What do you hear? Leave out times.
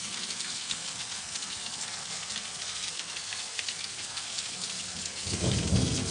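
Heavy rain hissing steadily.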